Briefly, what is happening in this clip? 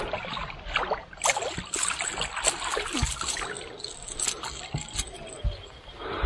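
A hooked fish thrashing and splashing at the surface beside the boat as it is scooped into a landing net, with water sloshing and a run of sharp clicks and knocks of gear against the boat.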